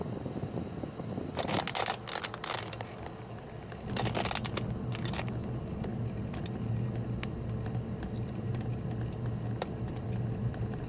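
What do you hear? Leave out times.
Car cabin driving noise.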